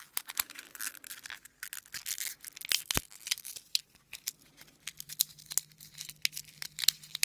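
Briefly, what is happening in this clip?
A small plastic blind-bag wrapper being cut with scissors and pulled apart by hand.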